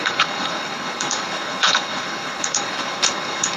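Computer keyboard typing: about ten separate keystrokes, one louder than the rest a little under two seconds in.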